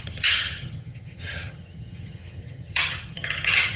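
Sharp clicks from a Sig Sauer P365 pistol being handled: one about half a second in, and another about 3 seconds in followed by a few lighter clicks.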